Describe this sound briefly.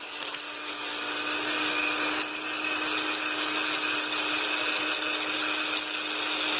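Small personal blender motor running steadily, grinding salad croutons into breadcrumbs.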